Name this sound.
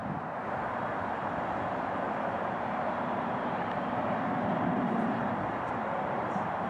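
golf club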